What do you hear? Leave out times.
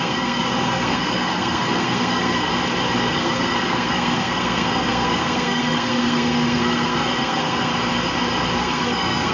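Frigidaire Gallery front-load washer (model GLTF1670AS1) in its final spin: a loud, steady whine and rumble from the drum and motor.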